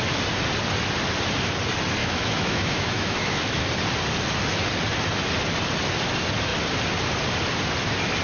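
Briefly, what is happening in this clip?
Waterfall rushing steadily, an even, unbroken roar of falling and cascading water.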